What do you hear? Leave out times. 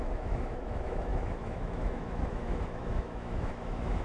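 Yamaha Tracer 9 GT's 890 cc inline three-cylinder engine running at a steady pace on the move, under heavy wind noise on the helmet camera's microphone.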